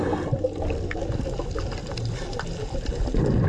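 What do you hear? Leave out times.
Scuba diver breathing through a regulator underwater.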